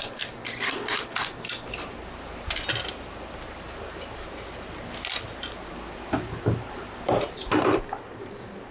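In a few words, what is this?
vegetable peeler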